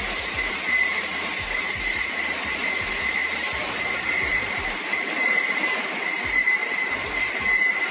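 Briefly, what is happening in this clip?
Welding-wire rewinding machine running, winding wire onto a spool: a steady hiss with a high whine held on one pitch.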